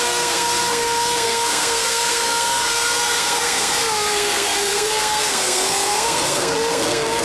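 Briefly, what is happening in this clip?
Ford Cleveland V8 held at high revs in a burnout, rear tyres spinning in thick smoke.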